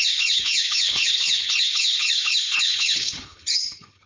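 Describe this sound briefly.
Lovebird chattering.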